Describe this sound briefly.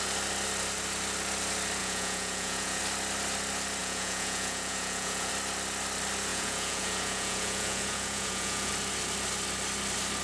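MTD snowblower's single-cylinder Tecumseh engine running steadily while it throws heavy wet snow.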